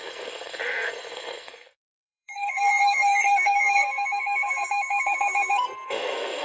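Midland WR-100 weather radio speaker hissing with short repeated beeps. After a brief cut, the radio sounds its pulsing, stepping alert alarm over a steady alert tone for about three and a half seconds, marking an incoming severe thunderstorm warning. Hissy broadcast audio follows.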